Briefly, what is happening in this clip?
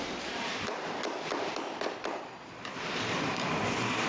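Hard plastic and metal parts of a ride-on toy buggy's rear gearbox and wheel housing being handled, giving sharp clicks and knocks.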